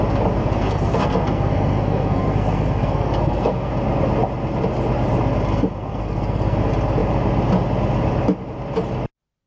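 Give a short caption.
Heavy truck's Cummins diesel engine running steadily with a constant low hum.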